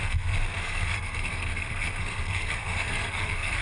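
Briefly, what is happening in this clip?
Car driving at road speed, heard from a camera mounted outside on the hood.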